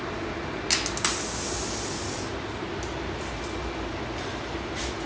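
Compressed-air paint spray gun triggered: a couple of sharp clicks, then a short burst of hissing air about a second in, with a few fainter short bursts later, over a steady background hum.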